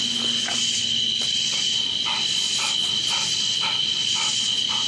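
Night chorus of crickets: a steady high-pitched trilling. About two seconds in, faint short chirps start, repeating about three times a second.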